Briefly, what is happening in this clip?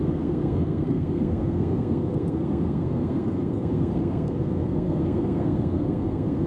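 Airbus A320-200 cabin noise in flight, heard from a window seat over the wing: the steady low rush of the jet engines and the airflow, even and unchanging.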